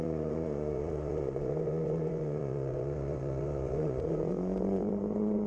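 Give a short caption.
Honda XR600's single-cylinder four-stroke engine running as the dirt bike rides along a dirt road. The engine note rises and falls with the throttle, with a few short climbs and dips in revs.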